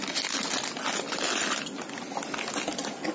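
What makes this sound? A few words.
plastic bag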